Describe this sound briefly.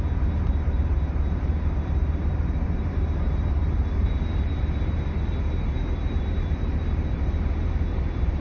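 A small boat's engine running steadily underway, a loud low drone with a faint steady high whine above it.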